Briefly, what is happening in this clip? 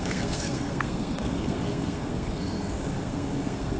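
Steady outdoor rushing ambience.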